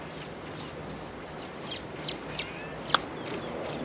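Birds calling in short downward chirps. About three seconds in comes a single crisp click of a golf club striking the ball on a short chip shot.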